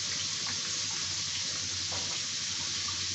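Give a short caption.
Oil sizzling steadily in an iron kadhai as sattu-stuffed littis deep-fry, with scattered small crackles and a faint low hum underneath.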